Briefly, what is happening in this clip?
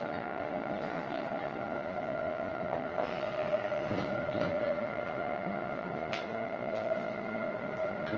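Kintetsu electric train running on the underground Namba Line, heard from the front cab. There is a steady rumble of wheels on rail under a steady motor whine, with a few sharp clicks scattered through it.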